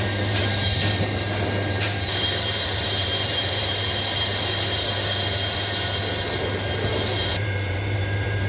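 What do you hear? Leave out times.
Metal lathe running, with a truck flywheel spinning in the chuck while the cutting tool resurfaces its face.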